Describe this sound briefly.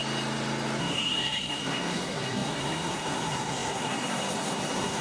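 Frontier OS27 portable band sawmill running under load, its small gas engine driving the band blade through a white oak log.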